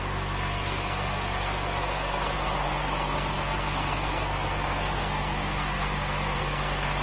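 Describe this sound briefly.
Renault R340 Major tow truck's diesel engine idling steadily.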